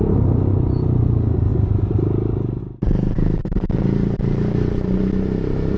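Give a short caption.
Motorcycle engine running as it is ridden slowly along a street, a steady low sound.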